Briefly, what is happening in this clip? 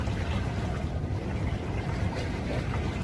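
Wind buffeting the microphone: a steady, uneven low rumble, with faint water sounds.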